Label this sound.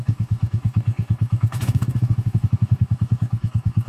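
motorcycle engine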